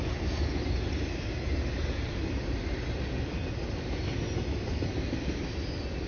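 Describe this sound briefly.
Intermodal freight cars loaded with highway trailers and double-stacked containers rolling past: a steady rumble of steel wheels on rail with clickety-clack.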